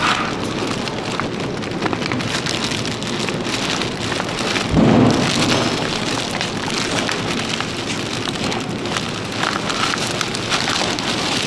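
Mayonnaise squeezed out of a large plastic pouch onto tuna in a steel bowl: scattered crinkles and clicks from the pouch over a steady crackling hiss, with a louder wet squelch about four and a half seconds in.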